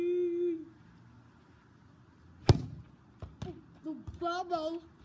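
A voice holds a long note for about a second. About two and a half seconds in comes one sharp smack of a long pole swung into a football, followed by two lighter knocks and short vocal cries.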